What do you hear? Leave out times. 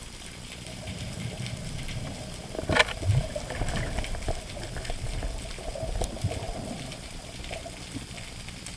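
Underwater sound picked up through an action camera's waterproof housing mounted on a speargun.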